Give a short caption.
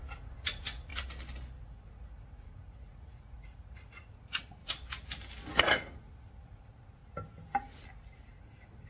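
Irregular clicks and knocks of wooden table parts being handled and fitted together: a wooden rail with threaded metal rods set against turned wooden legs.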